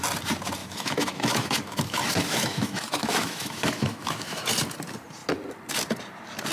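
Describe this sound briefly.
Rummaging in a freezer drawer.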